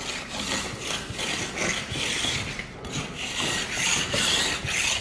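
A metal file clipped into an 88-degree edge guide rasps along a ski's steel edge in repeated pulled strokes, sharpening the edge.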